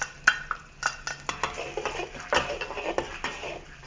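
Metal wok spatula scraping and clinking against the wok in repeated strokes while stir-frying chopped ginger and garlic in a little oil, over a faint sizzle.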